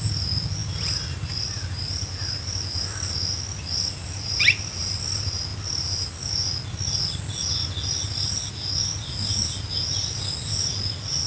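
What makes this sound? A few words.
insect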